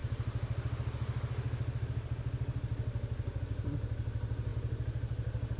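Yamaha FZ25's single-cylinder engine running at low revs with a rapid, even beat as the bike creeps over a rough stone path.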